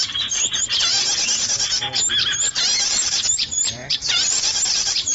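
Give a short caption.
Bird-lure recording.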